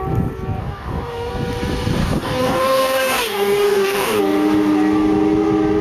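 Two racing motorcycles pass close by at high revs, one after the other. Each engine's note drops sharply in pitch as it goes past, about three and four seconds in. A steady high engine drone follows.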